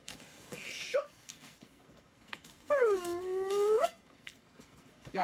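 A man making a wacky, howl-like noise with his voice for about a second, its pitch dipping and then rising, about two and a half seconds in. Before it come a short hissing rasp and a few light clicks.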